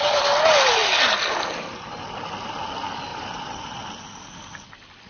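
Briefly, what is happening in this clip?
A 2 kW hair dryer running submerged in a tub of water, its fan churning water and spraying it out of the nozzle at the surface. A motor tone holds steady.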